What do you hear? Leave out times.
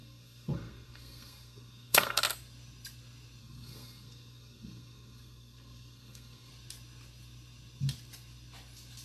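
Steel scissors snipping through a stiff plastic strip.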